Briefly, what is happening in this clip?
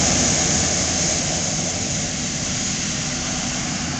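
2004 Gillig Advantage transit bus with a Cummins ISM diesel pulling away and driving off.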